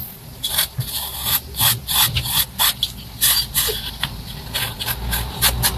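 Gloved fingertips smoothing Polyfilla filler along the edges of a card model: a run of faint, short rubbing and scraping strokes, coming faster near the end.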